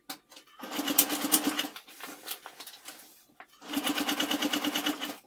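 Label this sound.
sewing machine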